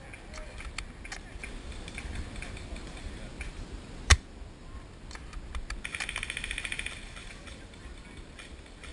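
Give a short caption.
Airsoft gun shots heard as sharp snaps over a near-silent woodland background.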